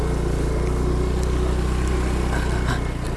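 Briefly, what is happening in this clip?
Small motor scooter's engine running steadily while it is ridden along a dirt road, with road and wind noise over it.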